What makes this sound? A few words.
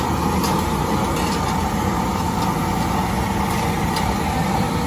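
traffic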